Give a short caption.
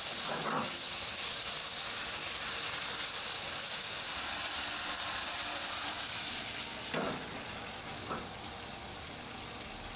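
Risotto sizzling and bubbling in a nonstick frying pan while it is stirred with a wooden spatula. The spatula scrapes and knocks against the pan now and then, over a steady hiss of frying.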